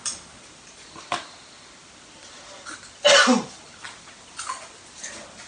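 A person coughs once, sharply, about three seconds in, with a few faint short clicks before and after it.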